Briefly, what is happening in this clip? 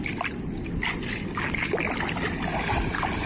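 Shallow water splashing and sloshing around a wading fisherman's legs as he swings and throws a cast net.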